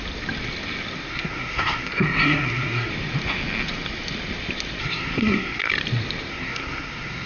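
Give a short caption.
Scuba regulator heard underwater.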